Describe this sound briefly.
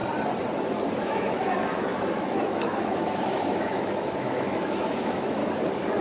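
Steady background din of a busy hawker food centre: indistinct crowd chatter over a constant mechanical hum, with a few faint clinks of cutlery.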